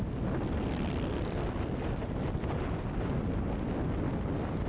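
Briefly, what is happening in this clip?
Steady wind rush on the microphone and road noise of a motorcycle cruising at highway speed, with the bike's engine buried in the noise.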